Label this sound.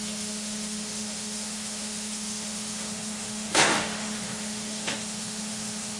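frying meat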